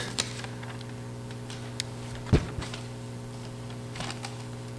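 Light clicks and one sharp thump about two and a half seconds in, over a steady low hum.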